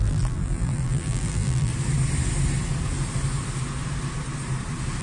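Car cabin noise while driving: a steady low rumble of engine and road, with a faint hiss of tyres and air over it.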